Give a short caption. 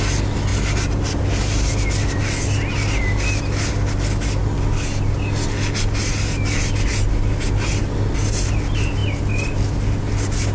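Paper towel rubbing and wiping a plastic oil filter cap clean after a spray of brake cleaner, in short scuffing strokes.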